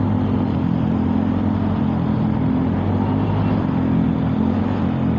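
Motor scooter engine running steadily at cruising speed as it rides along, with a constant rush of road noise over it.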